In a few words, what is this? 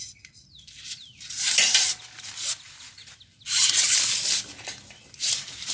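net fabric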